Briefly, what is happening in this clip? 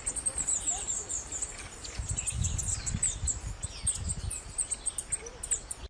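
Red-necked tanager (saíra-militar) singing: a continuous run of thin, very high-pitched notes repeated in quick succession.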